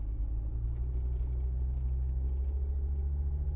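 Freshly rebuilt Jeep Grand Cherokee WJ 2.7 CRD five-cylinder diesel (Mercedes OM612) running under light load on the road, heard inside the cabin as a steady low rumble together with road noise. The engine note rises a little in steps as the Jeep gathers speed.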